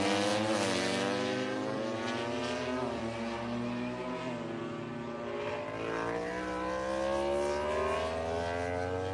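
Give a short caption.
MotoGP racing motorcycles' four-cylinder engines passing at high revs, one after another. The engine note falls and rises as each bike goes by and shifts gear.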